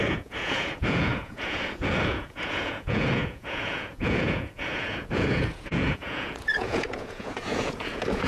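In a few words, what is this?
breathing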